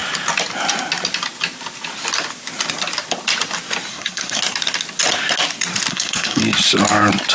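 Plastic parts of a large Transformers toy clicking and snapping as they are handled and moved into place: a quick, irregular run of small clicks.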